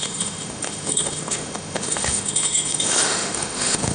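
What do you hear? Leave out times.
Domestic cat purring steadily while being petted, with occasional short light jingles from the small bell on its collar.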